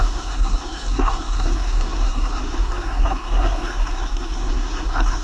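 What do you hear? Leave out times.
Steady low wind rumble on the microphone of a camera riding on a mountain bike, with frequent rattles and knocks as the bike rolls over a rough, grassy dirt trail.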